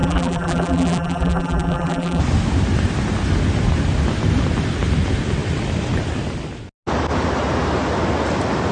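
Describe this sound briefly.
Fast-flowing floodwater rushing, a steady even noise.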